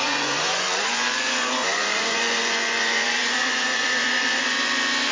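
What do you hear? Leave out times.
Yamaha SRV 540 snowmobile's fan-cooled two-stroke engine under way, its pitch rising and falling again and again as the throttle is opened and eased off. A steady high whine runs alongside.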